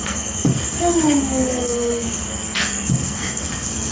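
A wooden rolling pin knocking on a wooden rolling board as a roti is rolled out: a sharp knock under a second in, another near three seconds, and a softer thump just after. About a second in there is a short voice-like sound falling in pitch, over a steady high chirring like crickets.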